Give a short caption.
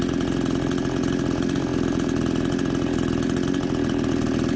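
Pinkway 63cc two-stroke chainsaw idling steadily at an even pitch, sitting on the ground during a break-in heat cycle.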